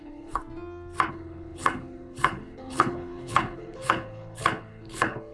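Kitchen knife slicing through an onion and striking a wooden cutting board: steady, even chops about every half second, starting about half a second in.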